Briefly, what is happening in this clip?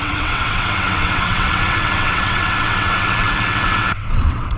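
Steady rushing hiss of a fire nozzle's water stream spraying from the ladder tip.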